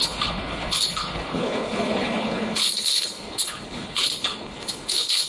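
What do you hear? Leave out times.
Custom motorcycle exhaust pipe clanking and scraping against the bike as it is fitted by hand: irregular metallic knocks and rattles.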